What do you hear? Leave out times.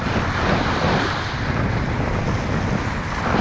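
Wind buffeting an action-camera microphone on a downhill ski-bike run, mixed with the skis scraping and hissing over icy, hard-packed snow. The noise is loud throughout and comes in irregular surges.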